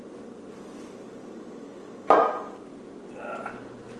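Land Rover 300Tdi aluminium timing cover knocking against the engine block as it is offered up: a single sharp metallic knock with a short ring, a little over two seconds in, over a faint steady hum.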